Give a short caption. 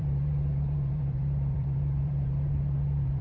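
A classic Ford Mustang's engine heard from inside the cabin: it idles low.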